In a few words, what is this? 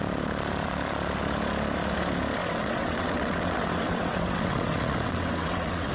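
light aircraft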